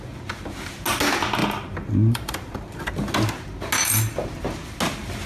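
Hard plastic clicks and clatter as the top cover of a Melitta Passione coffee machine is pried off its clips and lifted away, with a sharp snap a little over half a second in and a rattling cluster of clicks about three and a half seconds in.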